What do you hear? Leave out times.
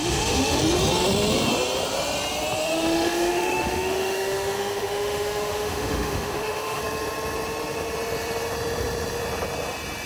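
QS180 electric motor and chain drive of an electric quad under full-throttle acceleration from a standstill.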